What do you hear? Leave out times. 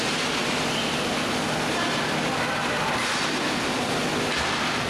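Steady, noisy ambience of an inline roller hockey game: a constant rumble and hiss, broken by a scattering of short sharp clicks and faint distant voices.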